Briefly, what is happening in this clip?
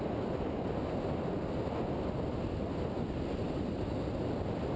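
2004 Mini Cooper S, with its supercharged 1.6-litre four-cylinder, driven at speed: a steady rush of engine, tyre and wind noise, with wind buffeting the microphone.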